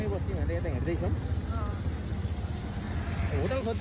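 Steady low engine and road rumble from a motorcycle being ridden along a rough street, with people talking over it.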